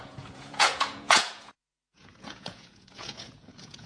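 Two sharp gunshots about half a second apart, then, after a brief break, faint scattered clatter and clicks.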